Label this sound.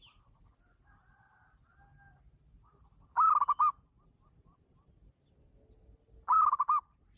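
zebra dove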